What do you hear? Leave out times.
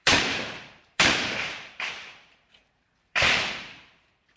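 Fabarm semi-automatic shotgun firing: about five shots in quick succession, each with a long ringing tail.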